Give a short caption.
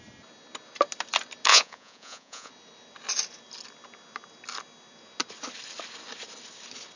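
Handling and small clicks of a metal paint can and its lid.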